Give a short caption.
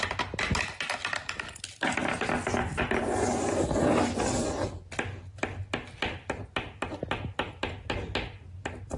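Long fingernails and metal rings tapping and scratching on household objects, a glass kettle among them: quick clusters of clicks and taps.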